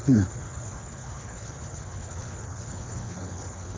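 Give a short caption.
Steady chorus of crickets with a constant high trill.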